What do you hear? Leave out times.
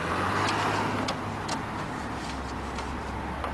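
Road traffic going by.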